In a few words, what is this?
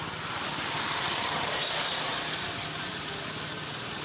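vehicle engine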